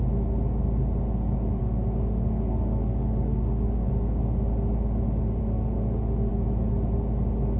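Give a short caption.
A large vehicle engine running steadily at idle, a constant low hum with a few steady tones, heard from inside a vehicle cab.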